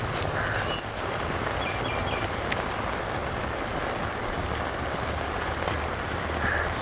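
Outdoor background with a low steady hum, a couple of short distant bird calls and a few faint clicks as halved potatoes are set on the ingredients in an aluminium cooking pot.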